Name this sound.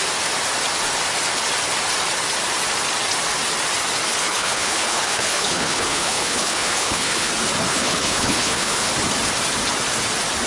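thunderstorm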